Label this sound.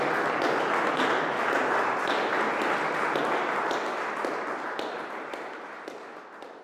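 applause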